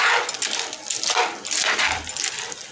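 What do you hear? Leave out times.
A metal spoon stirring raw in-shell sunflower seeds in salted water in a heavy frying pan: a run of short scraping, swishing strokes, about six in a row.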